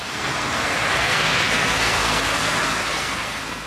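A rushing noise that swells to its loudest about halfway through, then fades away.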